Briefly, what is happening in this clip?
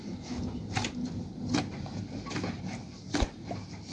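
Dough being kneaded by hand in a large steel bowl.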